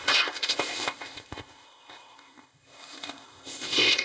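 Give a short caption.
Handling noise: a few short bursts of rustling against the microphone.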